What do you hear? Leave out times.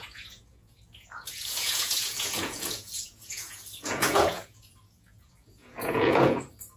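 Water poured from a plastic bowl and splashing over a baby monkey being bathed.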